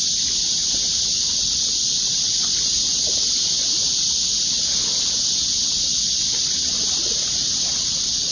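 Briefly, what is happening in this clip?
Small river waves lapping and splashing against a rocky bank, under a steady high hiss.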